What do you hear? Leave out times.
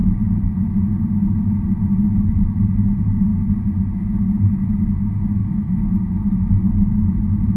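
Car interior noise while driving.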